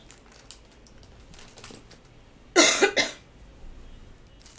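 A woman coughing, a short burst of two or three coughs about two and a half seconds in, after some faint clicks of handling. Near the end, plastic wrapping starts to crinkle.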